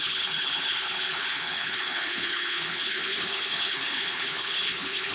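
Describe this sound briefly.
Electric retract unit of an RC Corsair model lowering its main landing gear.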